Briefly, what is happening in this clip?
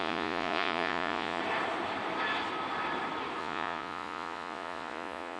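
Boeing 777-300ER's twin GE90-115B turbofans at takeoff power as the jet lifts off and climbs out. A loud roar builds, carrying whining tones that slowly fall in pitch as it passes.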